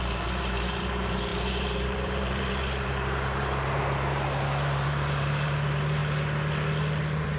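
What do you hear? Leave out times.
Scania 4-series V8 tractor unit with a loaded trailer pulling away and accelerating up through the gears.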